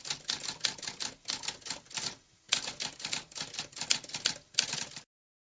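Typewriter keys clacking in a rapid run of strikes, with a short pause about two and a half seconds in, then more typing that cuts off about five seconds in.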